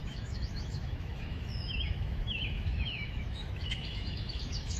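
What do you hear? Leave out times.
Several songbirds of the spring migration calling and singing at once: many short chirps and quick trills, overlapping throughout. A steady low rumble lies underneath.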